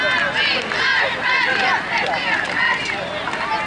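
Many overlapping voices of football players and coaches talking and calling out at once, a steady jumble in which no single speaker stands out.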